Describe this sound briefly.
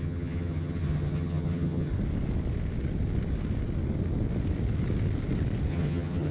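Honda NC700X motorcycle engine running while riding at road speed, largely buried under a steady, heavy low wind rumble on the camera microphone.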